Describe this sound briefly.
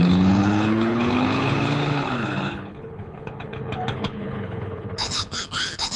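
Motor vehicle engine accelerating.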